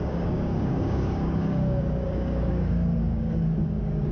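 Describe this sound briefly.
Jetsprint boat engine running hard at speed, its note holding steady with short dips.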